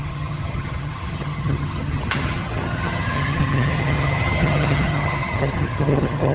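Garbage truck's diesel engine running as it moves along the street, growing louder about halfway through, with a whine that rises and then falls.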